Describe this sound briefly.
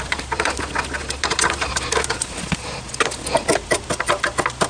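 Small screws being driven by hand with a screwdriver into the frame of a resin 3D printer vat, clamping on a new FEP sheet: irregular small clicks, taps and scrapes of metal tools and screws.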